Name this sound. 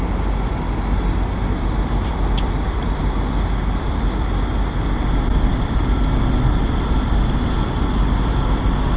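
crane engine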